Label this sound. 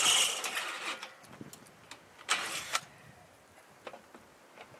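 drill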